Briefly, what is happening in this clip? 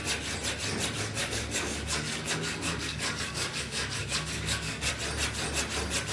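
Handsaw crosscutting a wooden door jamb in quick, steady back-and-forth strokes, trimming 4 cm off its length.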